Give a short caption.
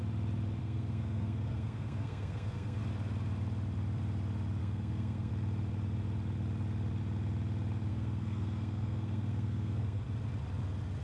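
2020 Harley-Davidson Forty-Eight's air-cooled 1200 cc Evolution V-twin running through Khrome Werks slip-on mufflers while cruising.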